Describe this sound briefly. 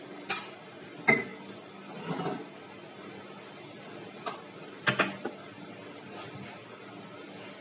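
Metal cookware being handled.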